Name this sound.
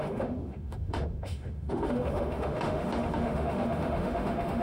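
sewing machine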